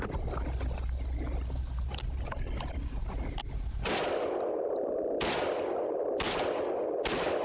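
Revolutionary Arms TRP-35 bullpup 12-gauge shotgun fired four times in quick succession, starting about halfway through, roughly a second apart, each shot followed by a short ringing tail. The gun is emptying its magazine until the bolt locks open.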